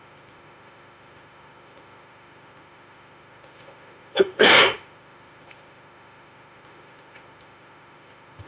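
A person coughs once, loudly and briefly, about four and a half seconds in. Faint computer mouse clicks tick now and then around it.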